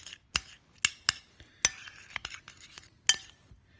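Metal spoon stirring a wet mixture of egg yolk, capers and mustard in a ceramic bowl, clinking and scraping against the bowl. Sharp clinks come every half second or so, with softer scraping between.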